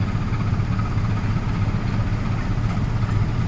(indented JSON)
{
  "title": "Hermann-Schneider-Allee, Karlsruhe, Deutschland - cargo ship upstream - Frachter bergwärts",
  "date": "2011-11-02 15:00:00",
  "description": "A sunny afternoon near the river Rhine.\nEquipment: Tascam HD-P2; AKG SE 300B / CK91\nRecording: ORTF",
  "latitude": "49.00",
  "longitude": "8.29",
  "altitude": "106",
  "timezone": "Europe/Berlin"
}